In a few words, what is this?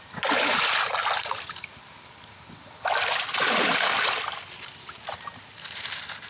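fish splashing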